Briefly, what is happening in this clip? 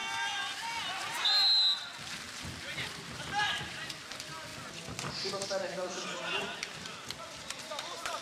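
Scattered voices of spectators and players shouting and calling at an outdoor football match, over a steady hiss of falling rain.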